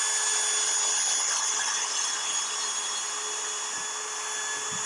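Cordless drill running at a steady speed with a constant whine, boring an 11/64-inch pilot hole up through ceiling drywall into a wooden joist.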